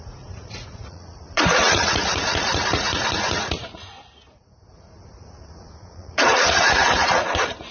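Ariens zero-turn mower's engine cranked over twice, each try lasting about two seconds, and not catching. It coughs blow back out through the air cleaner, the sign of the faulty pushrod that is keeping it from running.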